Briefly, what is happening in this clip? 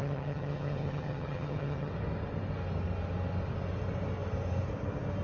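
Diesel engine of a Hyundai crawler excavator running steadily while the machine digs and swings its boom.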